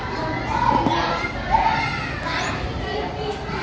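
Children's voices calling and shouting while they play, with a few high-pitched calls standing out about a half and one and a half seconds in.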